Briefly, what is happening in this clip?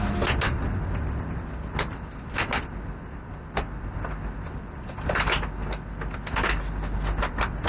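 Stiff clear plastic blister packaging being pried open and pulled away from its card backing: irregular sharp crackles and snaps in clusters, with softer handling rustle between.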